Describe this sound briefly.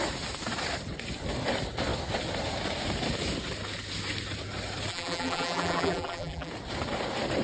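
Skis sliding and scraping over hard-packed snow at speed, mixed with wind rushing over the microphone, the noise swelling and fading.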